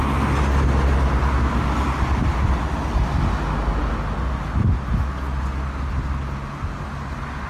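Road traffic: cars passing, with tyre and engine noise over a low steady rumble, strongest in the first couple of seconds and easing off after. A brief louder sound about five seconds in.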